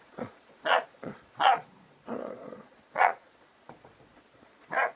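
Eight-week-old Rottweiler puppies barking: a string of about eight short, high yaps at uneven intervals, with one longer, lower growl-like sound near the middle.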